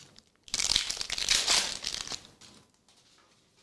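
Foil wrapper of a 2023-24 Upper Deck Marvel Annual trading card pack crinkling as it is torn open by hand. The noisy crinkle starts just under a second in and lasts about a second and a half, followed by a few faint ticks as the cards are handled.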